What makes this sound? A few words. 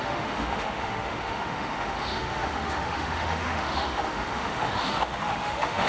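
car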